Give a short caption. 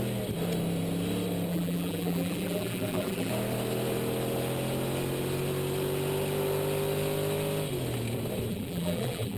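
IMCA Sport Modified race car's V8 engine, heard from an onboard camera on the car, lapping a dirt oval.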